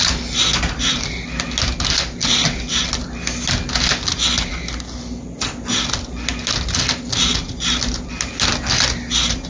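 Lego Boost Rubik's cube solver robot working through a solve: irregular plastic clicking and clacking as its mechanism tips the cube over and turns its layers.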